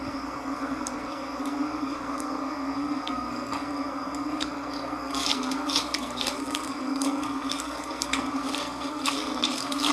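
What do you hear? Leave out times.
Close-up crunching and chewing of crispy deep-fried pork intestine (chicharon bulaklak).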